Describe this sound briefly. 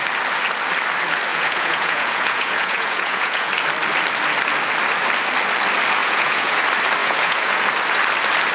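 A large audience applauding steadily.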